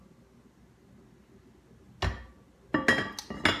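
A glass cake dome and stand being handled over a baking tin: quiet at first, then a dull knock about two seconds in, followed near the end by a quick run of sharp glass-and-metal clinks.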